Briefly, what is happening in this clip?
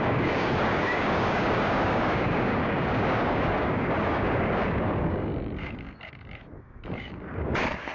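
Wind rushing loudly over the microphone of a model plane's onboard camera as it dives and skims low over a field.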